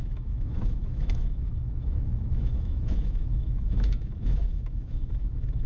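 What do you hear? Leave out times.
Steady low rumble of a car driving on city streets, road and engine noise, with scattered short clicks and knocks over it.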